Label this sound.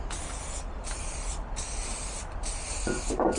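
spray can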